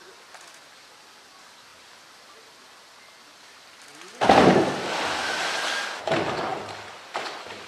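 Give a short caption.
A polar bear plunging into a pool.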